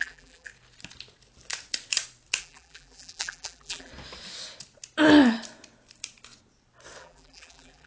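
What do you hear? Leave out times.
Close-up eating sounds from crab legs: shells cracking and being pulled apart, and wet chewing of crab meat. These come as irregular clicks and crunches.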